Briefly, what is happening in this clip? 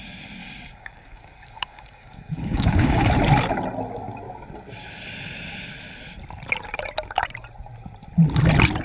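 Scuba diver breathing through a regulator.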